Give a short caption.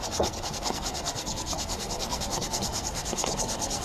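Knife shaving and scraping wood while carving a wooden spoon.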